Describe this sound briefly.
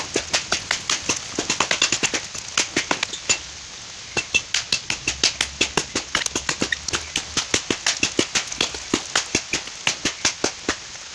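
Tramontina machete chopping into a standing tree trunk to cut a felling notch.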